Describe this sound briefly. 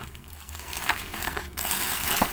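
Clear plastic packaging crinkling as it is handled.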